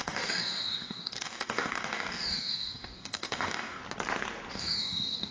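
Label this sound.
roman candle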